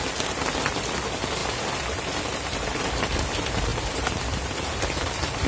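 Steady rain falling on open water, with scattered faint drop ticks; it cuts off suddenly near the end.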